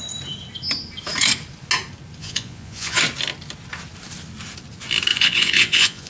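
Screwdriver prying an old dogbone mount insert out of its bracket: scattered sharp clicks and scrapes of tool against metal and rubber, with a longer bout of scraping near the end.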